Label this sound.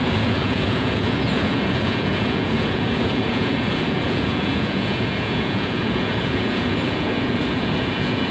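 train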